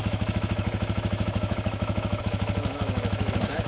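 Dirt bike's engine idling steadily with a fast, even beat, a short while after being started.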